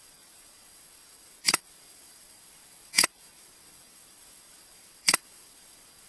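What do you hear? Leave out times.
Four sharp computer mouse clicks, each a press followed at once by its softer release, spaced unevenly.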